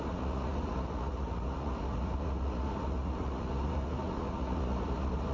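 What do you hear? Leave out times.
Steady drone of a single-engine light aircraft's piston engine and propeller, heard inside the cabin in flight, with a deep low throb and a few steady tones over rushing air noise. It holds even throughout with no change in pitch, at constant power.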